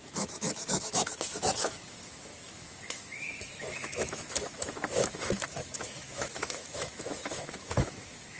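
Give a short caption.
A knife paring the thick, knobbly skin off a young jackfruit on a wooden board.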